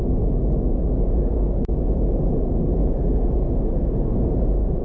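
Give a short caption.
Mazda MX-5 RF cruising on an open road: a steady, deep mix of road and engine noise that stays even throughout.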